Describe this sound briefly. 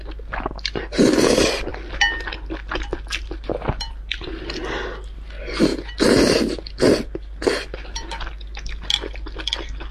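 Eating sounds of noodles with crawfish tails: wet chewing and small crunches throughout, broken by about half a dozen loud slurps, with chopsticks clinking against a glass bowl.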